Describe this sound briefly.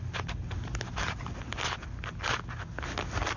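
Plastic 3x3 barrel (cylinder) twisty puzzle being turned by hand, its layers giving a string of irregular sharp clicks and clacks as they are twisted into a checkerboard pattern.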